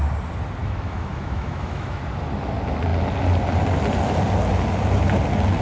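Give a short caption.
A tram passing by.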